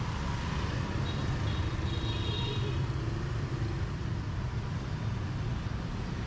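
Street traffic: scooter and motorbike engines running past close by over a steady low rumble.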